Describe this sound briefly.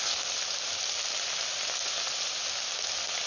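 Beef pieces bubbling and sizzling in their own juices in a pot.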